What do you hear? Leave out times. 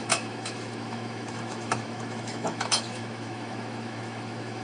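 Light metal clicks and clinks of tools and hardware as the kiln's porcelain element terminal block is being taken off.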